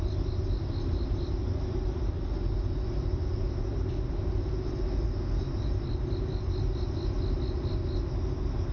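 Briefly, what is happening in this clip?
Insects chirping steadily in the background.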